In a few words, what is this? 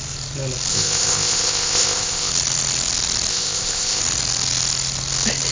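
insects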